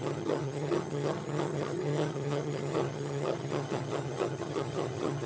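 Electric mixer grinder running with its steel jar, grinding soaked chana dal dry, without water, to a coarse paste. A steady motor hum with a regular rattle about three to four times a second.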